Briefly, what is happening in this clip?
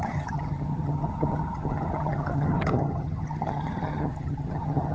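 Underwater sound picked up by a submerged camera: a steady low rumble and gurgle of water moving around the housing as the snorkeler swims.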